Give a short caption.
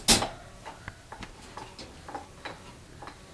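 Scattered light rattles, knocks and rustling from a toddler's hands on wire pet crates.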